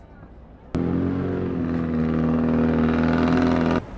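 A car engine running at a steady speed. It comes in abruptly about a second in, grows slightly louder, and stops suddenly near the end.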